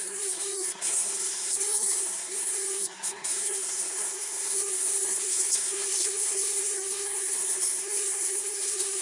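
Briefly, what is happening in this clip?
Airbrush compressor running with a steady hum while the airbrush hisses in short bursts as the trigger is worked.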